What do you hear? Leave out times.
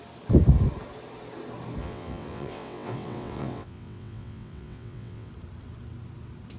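Treadmill running with a steady mechanical hum.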